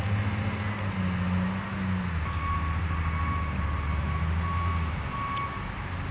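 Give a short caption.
Bomag single-drum roller's diesel engine running, its pitch dipping and rising as it works.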